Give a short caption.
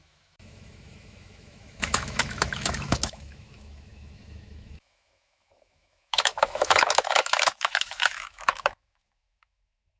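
Objects being crushed under a car's tyre.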